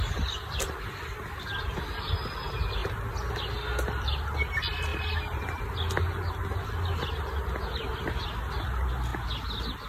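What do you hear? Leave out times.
Wild birds calling around a reedy pond: many short chirps all the way through, with a few longer calls among them.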